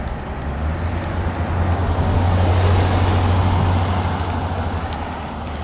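A car passing on the road: its tyre and engine noise swells to a peak about halfway through and then fades, over a steady low rumble.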